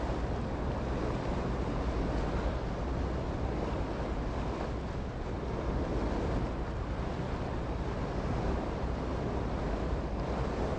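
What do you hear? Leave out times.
Passenger ferry under way: a steady rush of wind on the microphone and water along the hull, over a low, even engine hum.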